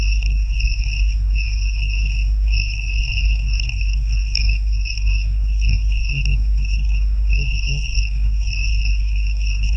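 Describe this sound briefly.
Insects chirring steadily in short pulses, with a steady low electrical hum underneath.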